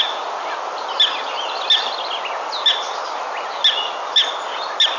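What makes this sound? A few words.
prairie dog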